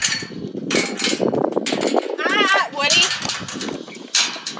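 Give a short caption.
Metal pipe-panel gate being unlatched and swung open.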